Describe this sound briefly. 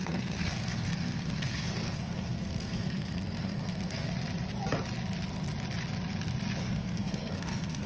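Bihon rice noodles and vegetables sizzling in a nonstick frying pan as a spatula tosses and scrapes them, with scattered sharp clicks of the spatula against the pan over a steady low hum.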